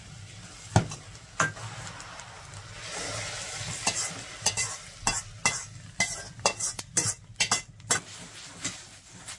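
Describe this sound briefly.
Food sizzling and frying in a black wok over a wood fire, with a metal utensil knocking and scraping against the wok as it is stirred.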